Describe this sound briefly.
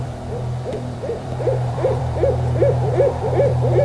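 Owl hooting.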